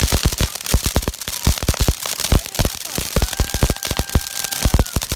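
Ground-level consumer fireworks (spark fountains and a firework cake) going off: a dense, irregular run of sharp crackling pops. A faint steady whistle runs for about two seconds in the middle.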